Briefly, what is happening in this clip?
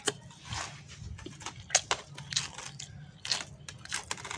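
Close-up chewing and eating sounds of someone eating grilled fish and rice by hand: irregular small clicks, smacks and crunches.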